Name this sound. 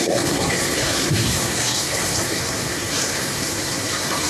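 faucet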